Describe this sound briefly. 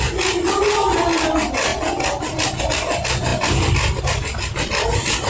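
A bar of bath soap being grated on a flat stainless-steel hand grater.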